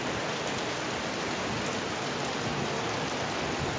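Heavy rain pouring steadily onto a flooded paved parking lot and parked cars: an even, unbroken hiss.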